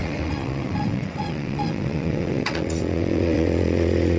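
Yamaha R15's single-cylinder four-stroke engine idling through a freshly fitted stainless full-system racing exhaust, a steady beat that grows a little louder toward the end. A sharp click comes about halfway through.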